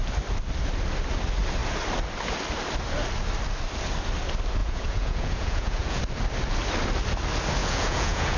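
Wind buffeting the microphone in a heavy low rumble, over the steady wash of ocean surf.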